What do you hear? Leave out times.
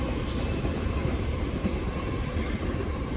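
Electric suburban passenger train running past on the track: a steady rumble of wheels on rails with a faint whine over it.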